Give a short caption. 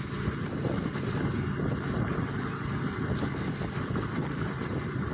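Vehicle engine running steadily on the move, with wind rushing over the microphone and a steady hiss from tyres on the wet road.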